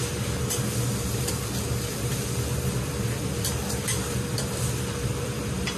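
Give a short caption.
Cooking at a teppan griddle.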